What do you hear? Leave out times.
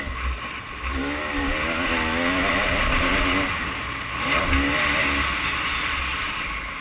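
Motocross bike engine revving hard as it is ridden round a dirt track, its pitch climbing again and again as the rider accelerates and shifts through the gears, heard from the rider's helmet camera with a constant rush of wind and engine noise.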